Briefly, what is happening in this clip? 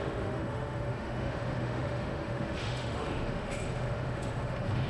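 Metal lathe running with its four-jaw chuck spinning, during single-point cutting of a 3/4-inch NPT taper thread.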